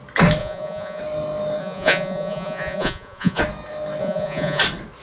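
A small electric appliance switching on with a click, humming steadily for about two and a half seconds and clicking off, then switching on again and humming for about a second and a half before clicking off.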